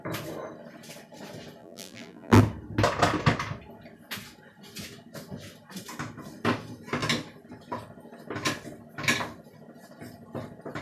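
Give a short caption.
Kitchen utensils knocking and scraping against a frying pan and pots: a wooden spatula stirring and tossing food in the pan, with scattered clinks and knocks.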